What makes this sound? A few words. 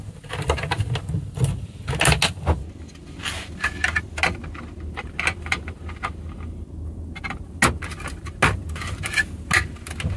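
electric motor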